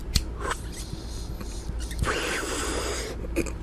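A few light clicks, then about two seconds in a long, hissy draw of about a second as smoke is pulled in through a smoking pipe.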